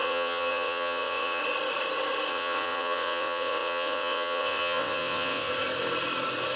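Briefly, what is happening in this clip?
CNC milling machine cutting an aluminium plate with a small tool: a steady hiss of mist coolant from the nozzle over the spindle's whine.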